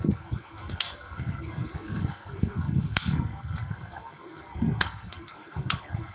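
Plastic case of a Casio calculator being pried open with a thin tool, its snap clips popping loose in four sharp clicks over low handling rustle.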